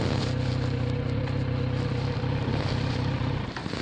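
Motorcycle engine idling steadily while stopped, with a faint hiss of wind over it; the engine sound falls away about three and a half seconds in.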